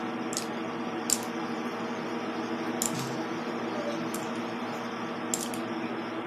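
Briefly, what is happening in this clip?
A metal spoon dabbing egg white onto the skin: scattered light clicks and soft wet taps over a steady background hum.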